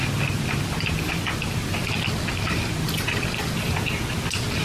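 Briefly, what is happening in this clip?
Close-up chewing with many small wet clicks and crackles from the mouth, as a person eats.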